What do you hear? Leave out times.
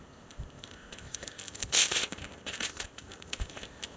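Plastic packet of soft-plastic fishing worms crinkling as it is handled and opened.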